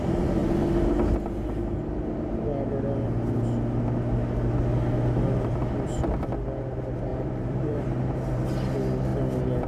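Car driving, heard from inside the cabin: road and engine noise, with a steady low hum setting in about three seconds in.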